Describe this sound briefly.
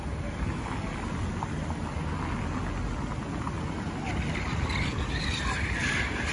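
Busy city street ambience: steady traffic noise from passing cars with the voices of people walking nearby.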